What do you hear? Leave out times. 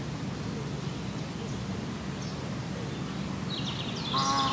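Outdoor birdsong: small birds chirping and warbling in high phrases.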